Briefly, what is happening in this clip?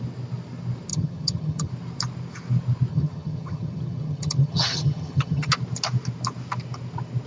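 Computer mouse clicking: scattered single sharp clicks.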